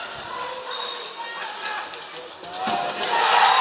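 Sharp clicks of hockey sticks striking the ball on an indoor court over low arena crowd noise, then the crowd's cheering swells about three seconds in as a goal is scored.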